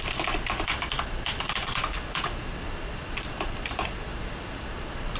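Typing on a computer keyboard: a quick run of keystrokes for the first two and a half seconds or so, then a few scattered single keystrokes.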